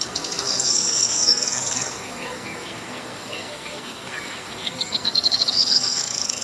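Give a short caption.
Evening birdsong in the open: scattered high chirps, trills and short warbling phrases from several birds.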